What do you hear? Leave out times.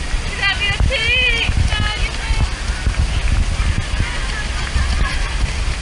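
Footfalls of cross-country runners on grass as a pack passes, heard as low, irregular thuds.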